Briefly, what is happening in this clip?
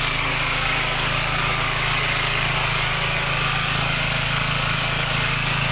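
Small riding-mower engine on a test stand starting up: a few short pulses.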